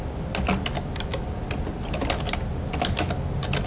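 Computer keyboard being typed on: irregular keystroke clicks in short runs with brief pauses between.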